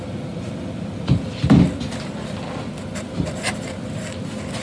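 A single loud, short thump about one and a half seconds in, just after a softer knock, then a couple of faint knocks over quiet room tone.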